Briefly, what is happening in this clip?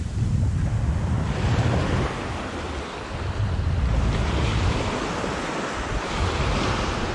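Small surf waves breaking and washing up the sand, with wind rumbling on the microphone.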